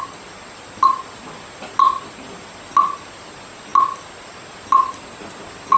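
A short click with a brief ping repeats steadily about once a second, seven times, like water drips or a slow ticking.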